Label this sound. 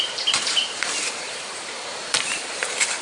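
hoe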